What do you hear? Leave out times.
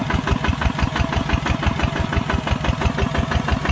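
Kubota ZT140 single-cylinder diesel engine running steadily under plowing load, with a rapid, even thumping beat.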